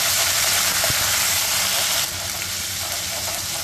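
Oil sizzling loudly in a kadai as ginger-garlic paste and finely chopped aromatics fry towards golden brown for a baghar (tadka), a steady dense hiss that eases a little past halfway.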